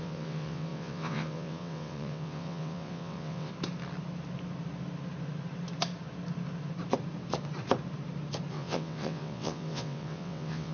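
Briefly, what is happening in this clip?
Kitchen work.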